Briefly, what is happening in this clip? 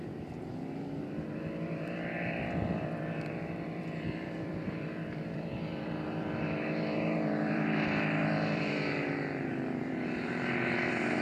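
Engine and propeller of an unmanned ultralight aircraft in flight, a steady buzzing drone.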